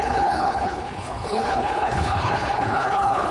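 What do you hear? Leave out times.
Futsal ball being kicked and bouncing on a hard indoor court, with sharp knocks ringing in an echoing sports hall. Players' and spectators' voices call and shout over it.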